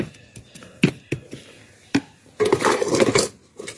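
Small hand trowel scraping and tapping in potting mix, spreading a top layer of old humus over the substrate: a series of short, sharp scrapes and taps, with a denser crunching stretch about two and a half seconds in.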